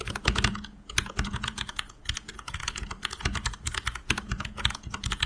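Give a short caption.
Continuous typing on a Leopold FC750R mechanical keyboard with lubed Cherry MX Red linear switches, 1.5 mm PBT keycaps and lubed plate-mounted stabilizers: a dense run of key clacks.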